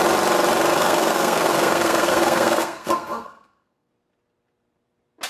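Pneumatic impact wrench hammering for nearly three seconds, then a brief second burst, as it undoes one of the bolts holding the wheel hub to the brake rotor. A single sharp knock with a short ring near the end.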